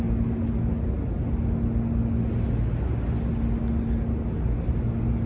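Steady low room hum with a faint held tone underneath, unchanging throughout; no knocks or other events.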